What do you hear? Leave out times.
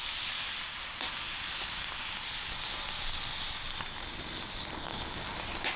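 Teriyaki-marinated beef spider steak sizzling steadily on the hot steel plate of a wood-fired fire-barrel grill, with a few sharp pops along the way.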